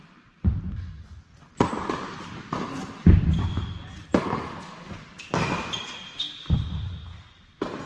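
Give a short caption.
Tennis rally on an indoor hard court.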